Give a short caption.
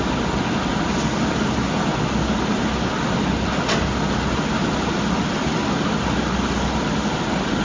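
Steady running noise of an automatic salt bagging line (packing scale and belt conveyor), with a low hum and a few short sharp clicks scattered through.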